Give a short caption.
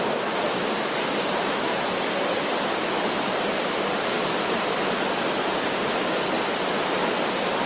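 Waterfall rushing steadily over rocks, a full-flowing cascade of white water.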